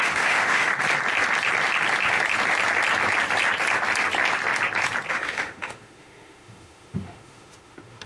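Audience applauding, dense clapping that stops suddenly about five and a half seconds in; the hall then goes much quieter, with one low thump about a second later.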